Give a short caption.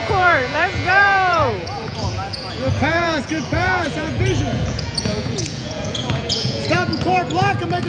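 A basketball bouncing on a hardwood gym floor, with voices echoing around the hall.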